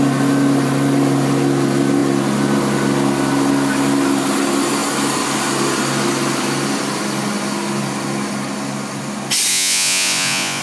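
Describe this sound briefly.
ScotRail Class 170 Turbostar diesel multiple unit pulling away from the platform.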